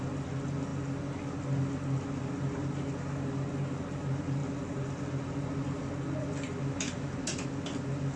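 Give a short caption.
Steady low kitchen hum over a pot of tinola soup heating on a gas stove.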